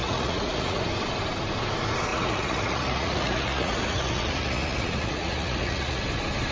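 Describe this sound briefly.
Steady helicopter cabin noise: the engine and rotor running in level flight, heard from inside the cabin as a continuous deep rumble under a broad rushing noise.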